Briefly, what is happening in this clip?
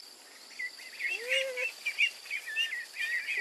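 Steady high-pitched drone of insects.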